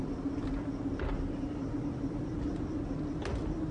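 Brass pull handle on a closed wooden double church door being gripped and pulled, giving a dull knock about a second in and a sharper click near the end, over a steady low hum.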